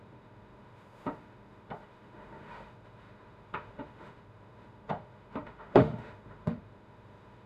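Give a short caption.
A clothes iron and fabric being handled on a padded pressing board: soft sliding swishes and a string of light knocks and clacks.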